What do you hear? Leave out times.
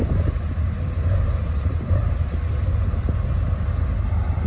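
Diesel engines of two crawler bulldozers, one a Komatsu D58E, labouring under load as they push soil. The low engine drone rises and falls with the load.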